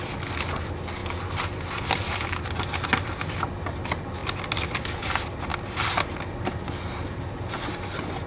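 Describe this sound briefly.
Paper rustling as the pages of a handmade junk journal are turned by hand and its stiff paper tags, cards and envelopes are slid out and handled: irregular crisp rustles, a few louder than the rest.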